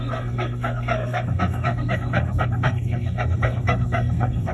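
Boston Terrier panting quickly and evenly, several short breaths a second, with her mouth open and tongue out.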